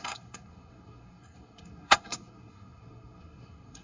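Cookware being handled: a few light clicks and knocks, then one sharp clack about two seconds in, with a smaller one just after, as a frying pan is set down on a portable induction cooktop.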